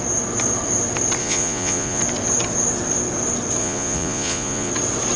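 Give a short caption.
A steady, high-pitched whine runs throughout.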